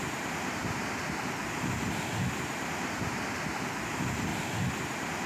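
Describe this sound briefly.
Floodwater of a swollen river rushing steadily through the site of a collapsed highway bridge, with gusts of wind buffeting the microphone.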